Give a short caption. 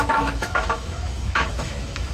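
A billhook forged from leaf-spring steel chopping through green bamboo stalks on a wooden block.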